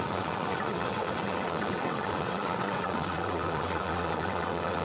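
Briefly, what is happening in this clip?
Borewell drilling rig running steadily at the bore head, a continuous dense machinery noise with a low hum underneath.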